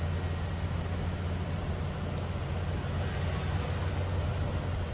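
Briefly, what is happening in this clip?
Diesel engine of a BS6 coach bus running steadily under way, heard from the driver's cab as a low drone, with a vehicle horn honking.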